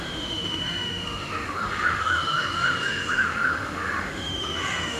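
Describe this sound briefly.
Birds calling outdoors.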